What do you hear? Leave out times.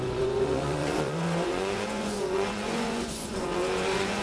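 Datsun 1600 race car's four-cylinder engine heard from inside the cabin at full race pace, revving up through the gears and dropping back again and again as it accelerates out of corners and lifts or brakes into them.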